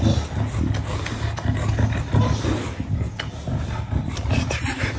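English bulldog making low, rumbling throat noises close to the microphone, pulsing unevenly as it is cuddled.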